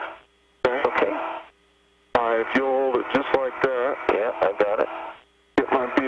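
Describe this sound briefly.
Radio voice transmissions, thin and cut off at the top, in four short bursts that switch on and off abruptly, with a faint steady tone in the gaps between them.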